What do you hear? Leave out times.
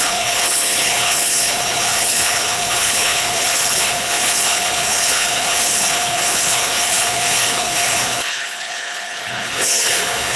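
Sandblasting gun in a blast cabinet hissing as abrasive blasts rust off a steel hammer head, with a steady high tone under the hiss.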